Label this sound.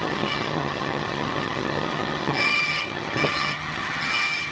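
machine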